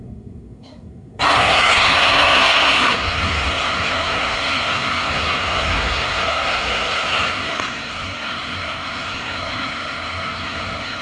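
Steady rushing hiss of a waterfall heard from a distance. It cuts in suddenly about one and a half seconds in after near quiet, is loudest for a second or so, then eases down in two steps.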